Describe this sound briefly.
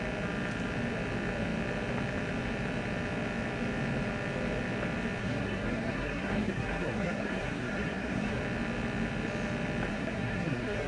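Steady electrical hum and hiss with many fixed tones, from a microphone that is not working properly.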